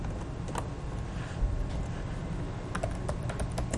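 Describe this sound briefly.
Computer keyboard typing: irregular runs of keystrokes as words are entered into a spreadsheet, over a low steady background rumble.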